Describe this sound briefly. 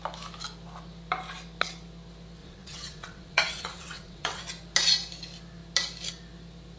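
Milk splashing as it is poured into a steel pan.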